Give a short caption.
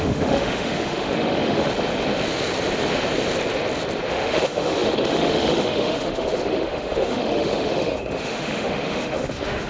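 Airflow buffeting a helmet-mounted camera microphone as a paraglider is winch-towed off the ground and up into the climb: a continuous rushing noise that swells and eases but never lets up.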